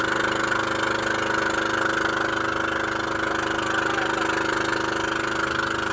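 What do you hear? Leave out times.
Motorized outrigger boat's engine running steadily under way, with water rushing along the hull.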